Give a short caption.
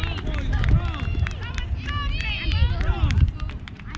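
Children's high voices shouting and calling on a soccer field, one shout of a name, "Reed!", among them.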